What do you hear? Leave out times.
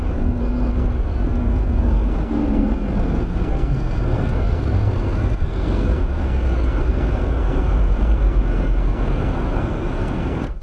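Car driving on the road.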